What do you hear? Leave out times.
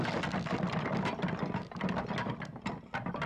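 Crashing and cracking of a wooden building collapsing.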